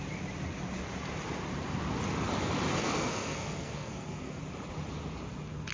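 Small sea waves washing onto a sandy, pebbly shore, one wave swelling and breaking about halfway through, with wind buffeting the microphone. A few sharp clicks near the end.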